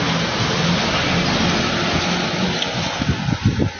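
Steady vehicle noise heard inside a van's cabin: an even, continuous hiss.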